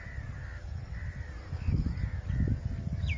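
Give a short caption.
Crows cawing repeatedly over a low rumbling noise.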